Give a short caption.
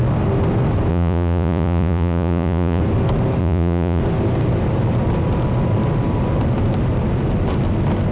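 Steady, loud cabin noise inside a Boeing 767-300 on its landing approach: the wing-mounted turbofan engines and the airflow give a constant deep rumble with a hiss above it.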